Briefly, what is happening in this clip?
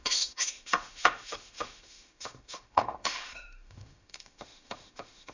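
Knife chopping fruit into small dice on a wooden cutting board, with clinks of metal bowls and utensils.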